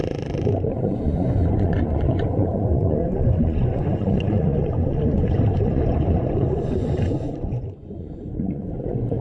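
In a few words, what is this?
diver bubbles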